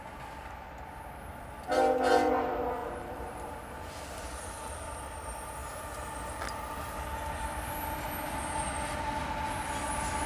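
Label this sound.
freight train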